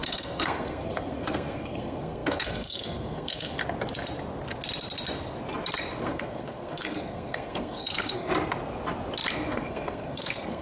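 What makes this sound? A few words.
ratchet wrench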